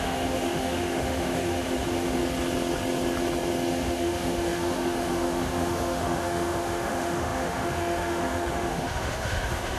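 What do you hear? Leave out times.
Outboard motor of a fishing boat running steadily under way, a constant engine drone with a steady hum.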